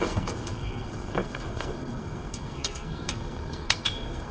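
Irregular light metallic clicks and taps as the cantilever brake arms on a bicycle fork are handled and fitted.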